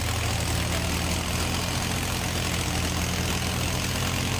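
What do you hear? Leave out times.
Diesel tractor engines running steadily, a heavy low drone.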